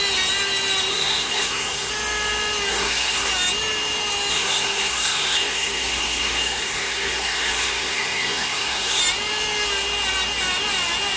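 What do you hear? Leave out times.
Electric podiatry nail drill spinning a conical burr against thick fungal toenails to grind them down.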